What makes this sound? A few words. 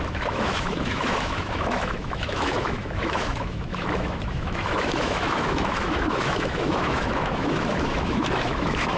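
ocean waves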